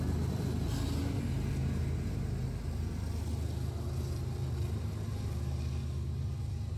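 CSX freight train's diesel locomotives passing close by, their engines giving a deep, steady drone that slowly fades as the last unit goes by and the loaded hopper cars start rolling past.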